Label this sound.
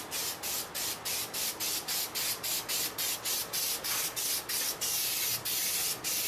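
spray can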